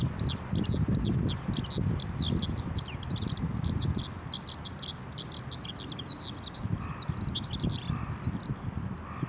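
Eurasian skylark singing a long, unbroken run of rapid, high chirping notes, with gusts of wind rumbling on the microphone.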